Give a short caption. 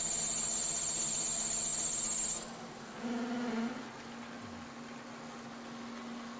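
A K&T horizontal mill spindle, rigged as a lathe, turning a stainless shaft-steel bar with a carbide insert under power feed. The cut gives a steady high-pitched whine, the ringing of chatter in the cut.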